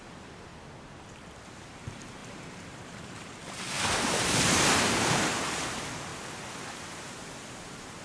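Seawater washing around the pier pilings as a steady hiss. About three and a half seconds in, a wave surges up loudly and fades away over about two seconds.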